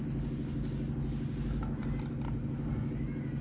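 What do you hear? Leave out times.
Steady low drone of running machinery, with a few faint clicks and taps over it.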